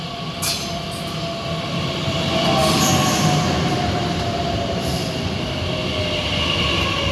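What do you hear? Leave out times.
DB Regio Bombardier Talent 2 electric multiple unit pulling into the platform and braking to a stop, its rumble underlaid by a slowly falling electric whine as it slows.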